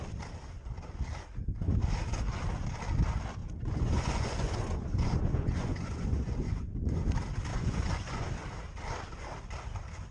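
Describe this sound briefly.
Wind rushing over the camera microphone mixed with skis scraping on firm snow through a run of quick turns. The noise dips briefly several times between turns.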